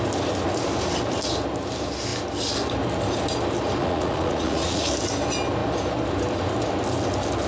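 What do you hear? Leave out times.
Chinese cleaver slicing through a fish fillet on a wooden chopping board: a steady scraping rasp of the blade against the board and flesh.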